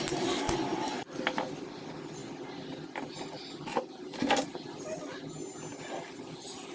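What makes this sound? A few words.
handling noise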